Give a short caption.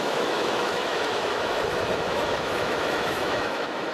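Long container freight train rolling steadily across a stone arch viaduct: a continuous rush and rumble of wagon wheels on the rails with a faint steady whine.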